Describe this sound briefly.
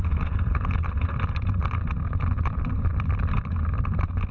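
Mountain bike riding over a rough dirt trail, heard through a handlebar-mounted camera: a steady deep rush and rumble of wind and ride vibration, with frequent small clicks and rattles as the bike and camera mount jolt over bumps.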